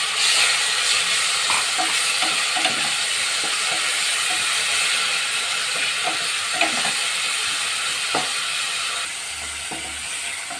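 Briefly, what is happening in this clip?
Ground onion and red chilli paste sizzling as it fries in hot mustard oil in a hard-anodised kadai, stirred with a wooden spatula that scrapes and taps the pan now and then.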